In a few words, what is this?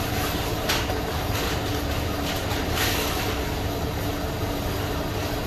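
factory machinery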